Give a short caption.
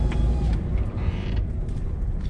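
DAF truck's diesel engine running at low speed, heard from inside the cab, with scattered clicks and knocks from the cab as the truck drives along.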